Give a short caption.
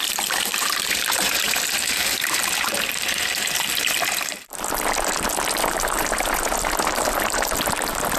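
Tomato juice gushing from a jar onto mackerel and vegetables in a metal roasting pan, a continuous pouring of liquid.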